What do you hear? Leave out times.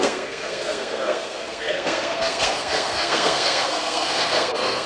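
Indistinct background voices.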